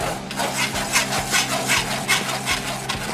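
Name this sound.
mesh strainer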